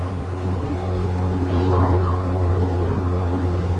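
Outdoor background: a steady low hum, with a faint passing vehicle that swells and fades about two seconds in.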